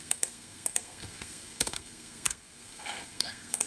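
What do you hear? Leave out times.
Computer mouse and keyboard clicks: about a dozen sharp clicks, several in quick pairs, scattered over a low steady hum.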